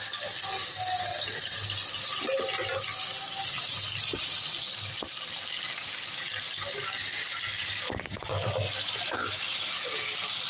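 Chicken cooking in a steel karahi with a steady sizzling hiss, and a metal slotted spoon clinking and scraping against the pan, the busiest clatter about eight seconds in.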